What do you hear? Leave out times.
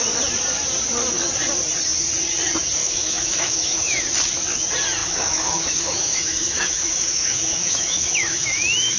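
Rainforest ambience: a steady high-pitched insect drone, with scattered short rising chirps and some low animal calls.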